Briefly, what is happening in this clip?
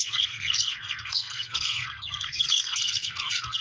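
Budgerigar chatter: a continuous, dense stream of high chirps and warbles without pause.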